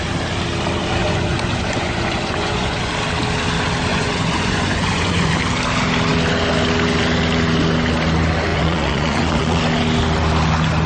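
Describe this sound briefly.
A steady engine drone under a rushing noise, with several steady low hum tones.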